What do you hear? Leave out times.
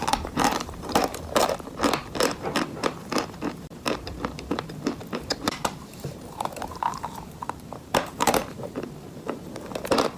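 A block of white chalk being bitten and chewed close to the microphone.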